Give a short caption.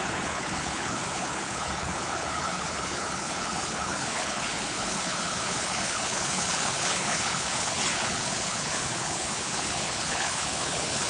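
City buses passing on wet roads, their tyres hissing.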